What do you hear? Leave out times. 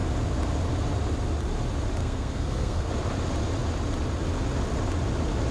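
Steady low rumble of wind rushing over an externally mounted microphone, mixed with the 1948 Ercoupe 415-E's Continental O-200 engine, as the small plane flares low over the runway to land.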